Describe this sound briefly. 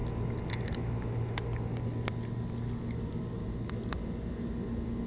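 Senior Italian greyhound chewing a raw chicken wing held in the hand: scattered sharp crunching clicks of teeth on bone and gristle over a steady low hum.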